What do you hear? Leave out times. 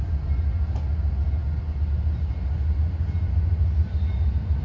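GE Dash 9-44CW diesel locomotive approaching at the head of a freight train: a steady low rumble that grows slightly louder as it nears.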